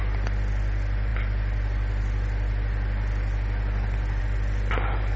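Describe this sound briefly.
Steady low electrical-sounding hum with background hiss from the recording, with a few faint clicks.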